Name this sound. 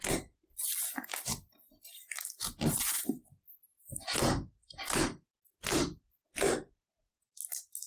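slime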